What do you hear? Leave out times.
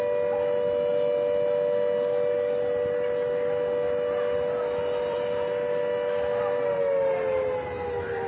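Warning siren sounding the alert before a building demolition.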